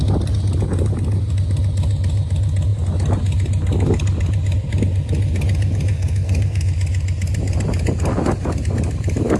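Harley-Davidson Breakout's V-twin engine running steadily with a deep, even low note and no clear rise or fall in pitch.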